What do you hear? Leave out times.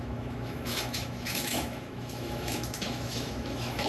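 Fabric exercise straps being handled and fastened around the ankles and legs: soft rustles and short scratchy strap sounds.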